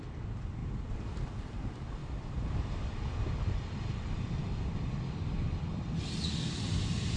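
Double-deck regional passenger train arriving at a station platform, its cab car in front: a low rumble of rolling wheels that slowly grows louder as it draws near. A louder hiss joins about six seconds in, as the cab comes alongside.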